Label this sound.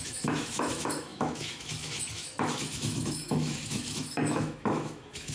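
grinding stone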